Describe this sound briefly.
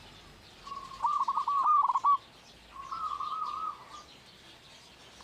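Zebra dove (local perkutut) singing its loud, big-voiced coo.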